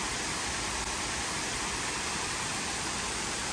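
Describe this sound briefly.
Water cascading down the stepped concrete terraces of a sunken fountain pool, a steady, even rush.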